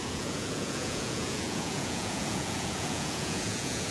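Dhuandhar Falls on the Narmada river: white water pouring and churning through a rocky gorge, a loud, steady rush of water.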